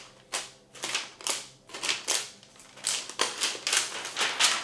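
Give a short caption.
Clear plastic packing wrap being pulled off a laptop, crinkling and crackling in quick irregular runs.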